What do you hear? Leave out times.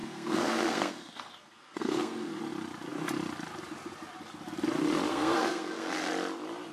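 Off-road dirt bike engine revving hard, its pitch climbing and dropping back over and over.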